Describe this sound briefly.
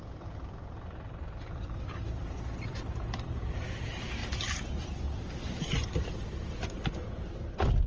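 Nissan X-Trail door shutting with one loud thump, after a few lighter knocks and handling sounds in the cabin, and the outside rumble drops away at once.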